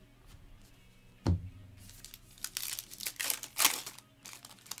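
A single knock on the table about one and a half seconds in, then a foil trading-card pack wrapper crinkling and tearing as it is ripped open for about two seconds.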